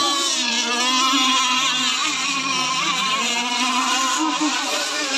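Remote-control racing powerboats running fast across open water, their motors giving a high-pitched note that rises and falls as they race.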